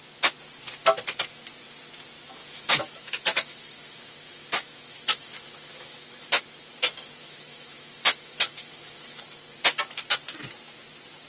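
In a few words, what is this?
socket wrench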